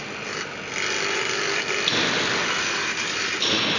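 Electric refrigerant vacuum pump running steadily as it evacuates a car's air-conditioning system through the manifold gauge hoses.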